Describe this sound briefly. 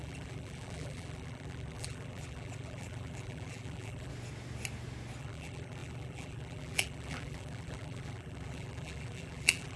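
Large tailor's shears cutting a strip of collar interlining fabric.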